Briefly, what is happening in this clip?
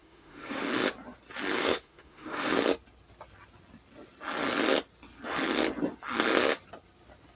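Cornstarch being eaten by the handful close to the microphone.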